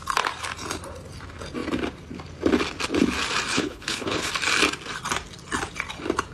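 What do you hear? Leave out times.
Hard ice being bitten and chewed.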